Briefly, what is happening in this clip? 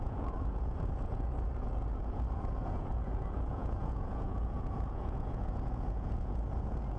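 Car driving at motorway speed, heard from inside the cabin: steady tyre, road and engine noise.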